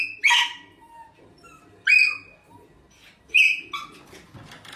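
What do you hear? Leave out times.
Small dog yipping: about seven sharp, high-pitched barks, several of them in quick pairs.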